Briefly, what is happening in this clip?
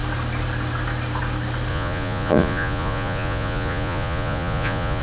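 Steady hiss and low hum throughout.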